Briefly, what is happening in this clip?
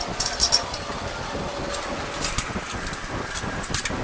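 Light, irregular clicks and clinks of small bolts and metal parts being handled and set in place while a reinforcement plate is fitted to a BMW M20B25 engine.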